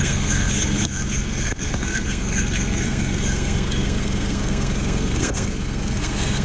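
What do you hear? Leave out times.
Toyota Camry engine idling steadily with the hood open, kept running on the alternator alone while the battery's positive cable is off. A wire terminal-cleaner brush scrapes on the cable clamp along with it.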